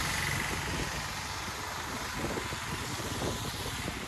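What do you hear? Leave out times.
A heavy vehicle running on a wet road in rain: a low engine rumble under a steady hiss of rain and tyre spray.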